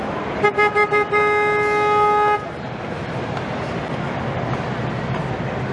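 A horn sounds four quick short blasts, then one long steady blast of about a second, all at the same pitch.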